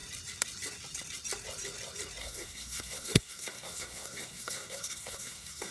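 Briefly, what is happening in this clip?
Coffee beans being roasted and stirred with a wooden spatula in a round-bottom cast-iron pot: continuous rattling and scraping of the beans, over the steady hiss of a camping gas burner.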